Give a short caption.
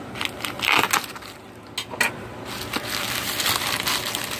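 Plastic bubble mailer being opened by hand.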